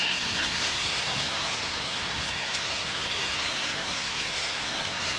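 Steady hiss of water churned by a Flying Cat 40 high-speed catamaran ferry's waterjets as it pulls away from the pier, over a low, steady hum from its diesel engines.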